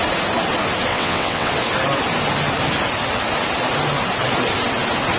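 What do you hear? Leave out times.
Steady rush of water flowing through the concrete drain culvert beneath the steel grates.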